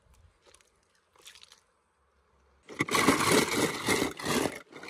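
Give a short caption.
Die-cast toy cars clattering against each other in a plastic tub, in three noisy bursts.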